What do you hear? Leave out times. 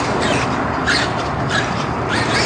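Brushless electric motor of a Traxxas X-Maxx RC monster truck whining as it is driven, its pitch sweeping up and down with the throttle several times.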